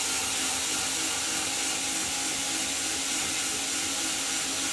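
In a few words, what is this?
cordless screwdriver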